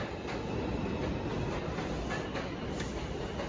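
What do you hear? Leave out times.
New York subway 2 train (R142 cars) accelerating away from the platform.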